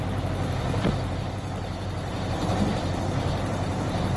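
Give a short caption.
1930 Ford Model A's four-cylinder side-valve engine running steadily as the car drives along at road speed, a low, even drone.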